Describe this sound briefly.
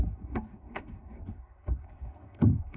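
Plastic sun visor being screwed into its roof mounting and pressed up against the headliner: a handful of separate knocks and clicks.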